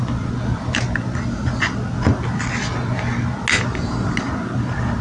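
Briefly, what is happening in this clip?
Snap-off cutter blade cutting into the plastic barrel of a correction pen: about half a dozen sharp clicks and cracks at irregular intervals.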